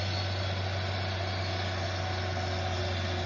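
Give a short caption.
Heavy diesel truck engine running at low revs, a steady low drone that grows slowly louder as the truck nears.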